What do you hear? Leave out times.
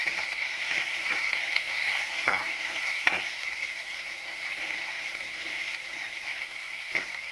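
Chopped okra frying in a spoonful of hot oil in a kadhai.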